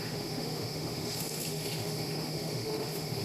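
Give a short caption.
Strawberries and sugar bubbling in a large steel pot as lemon juice is squeezed into it from a hand-held metal lemon press, with liquid dripping and a few faint clicks.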